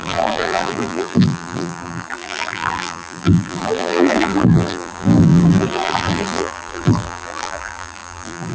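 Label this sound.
kayak paddle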